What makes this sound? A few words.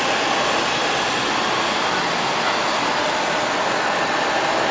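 robot vacuum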